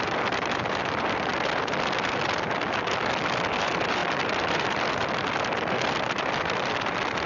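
Steady wind rushing over a bike-mounted microphone, mixed with a BMW motorcycle riding up a gravel road at an even pace.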